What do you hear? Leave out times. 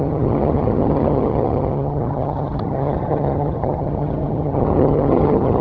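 Wind rushing over the microphone of a snowboarder's body-mounted camera, with the snowboard's edge scraping over groomed snow.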